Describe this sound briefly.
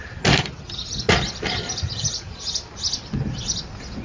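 Guinea pigs munching fresh leafy greens.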